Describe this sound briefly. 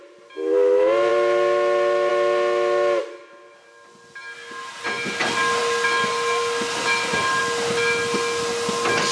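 Railcars rolling along the track.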